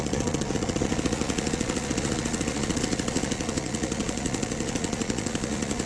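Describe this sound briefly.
Small single-stage snowblower engine on a cold start.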